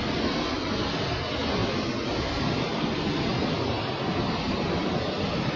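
Steady roar of a broad waterfall in flood, its water swollen by days of heavy rain.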